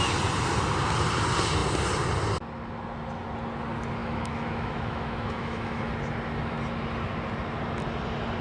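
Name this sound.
jet airliner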